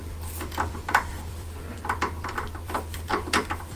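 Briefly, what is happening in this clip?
Milling machine spindle motor running steadily as a small drill bores into the joint between the crank pin and the crank web.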